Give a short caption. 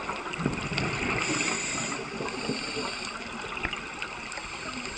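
Underwater recording of scuba diving.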